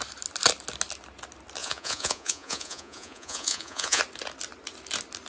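Hands peeling tape off a hockey card pack and tearing its plastic wrapper open: irregular sharp crackles of the wrapper, the sharpest about half a second in.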